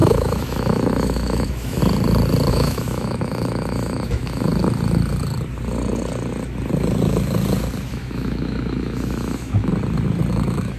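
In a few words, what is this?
cat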